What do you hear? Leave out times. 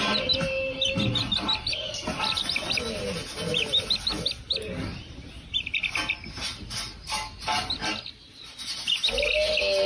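Baby chick peeping.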